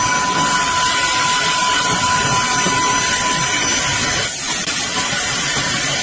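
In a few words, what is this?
laser cutter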